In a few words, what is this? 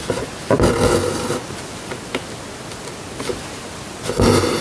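embroidery needle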